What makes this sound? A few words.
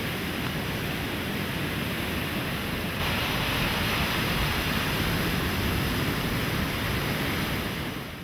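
ocean surf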